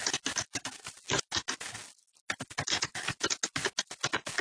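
Computer keyboard typing: a quick run of separate key clicks, pausing briefly about two seconds in before carrying on.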